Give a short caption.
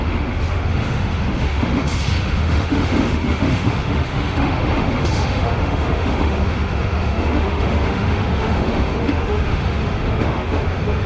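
Freight train of covered hopper cars rolling past close by at speed: a steady, loud rumble and clatter of steel wheels on the rails, with a few brief high-pitched wheel squeals.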